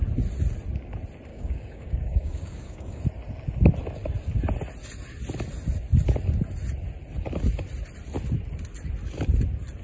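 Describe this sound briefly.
Footsteps crunching through snow at an irregular pace, over a steady low rumble of wind or handling on the microphone.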